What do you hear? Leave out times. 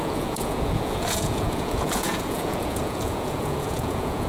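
Gloved hands rummaging through potting compost in a metal wheelbarrow, picking out potatoes, with scattered rustles and short clicks over a steady outdoor background.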